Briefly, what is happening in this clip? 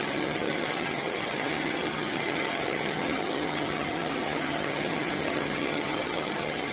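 Sebo Automatic X1 upright vacuum cleaner running steadily with its top cover off: an even rush of motor and airflow with a high steady whine over it. The machine runs again now that its loose height-sensor magnet has been put back in place.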